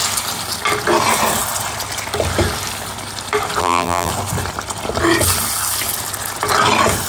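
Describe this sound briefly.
Steel ladle stirring thick chicken and potato curry in a clay pot, with irregular scraping strokes against the pot and an occasional knock, over the sizzle of the curry cooking.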